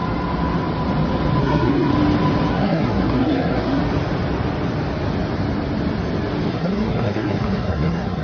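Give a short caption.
MBTA Green Line light-rail car pulling out of an underground station, a steady rumble of wheels and motors.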